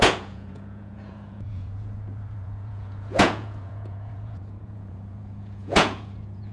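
Three golf shots: a club striking a ball off a practice mat, each a sharp crack, about three seconds apart.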